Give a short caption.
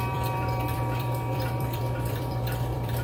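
Howard Miller 612-365 triple chime mantel clock striking the hour on its chime rods.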